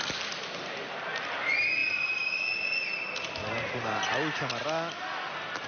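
Hand-pelota ball being struck by hand and rebounding off the front wall and floor of an indoor fronton during a rally: sharp smacks that ring in the hall. A long high-pitched tone is held for about a second and a half in the middle, and voices rise near the end.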